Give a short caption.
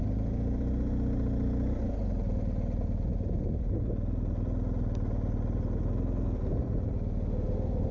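BMW R1250GS Adventure's boxer-twin engine running steadily as the motorcycle rides along at low road speed.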